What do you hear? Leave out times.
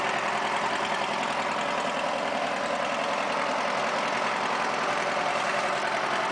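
Tractor engine idling steadily, with an even rapid pulse and no hammer blows.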